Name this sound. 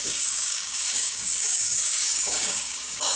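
frying food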